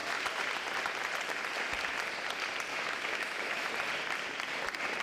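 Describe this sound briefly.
Audience applauding.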